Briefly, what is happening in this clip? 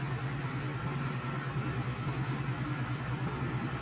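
Self-loader truck's engine idling steadily.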